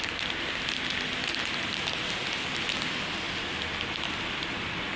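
Wet-street ambience: a steady hiss of rain and car tyres on the wet road, with scattered sharp crackling clicks through the middle.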